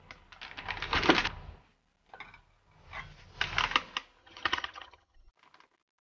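Hand-operated metal flour sifter being worked over a stainless steel bowl: several short bursts of rapid clicking and rasping as the sifter's mechanism turns against the mesh and flour falls through.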